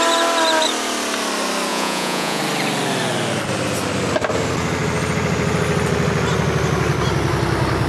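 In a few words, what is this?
forklift engine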